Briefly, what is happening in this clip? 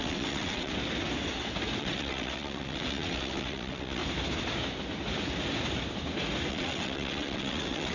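Freight train of tank cars and covered hoppers rolling past: a steady rumble of steel wheels on rail, with repeated clicks as the wheels cross rail joints.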